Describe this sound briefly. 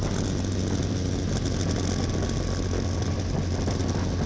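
Motorcycle engine running steadily at cruising speed, with wind and road noise.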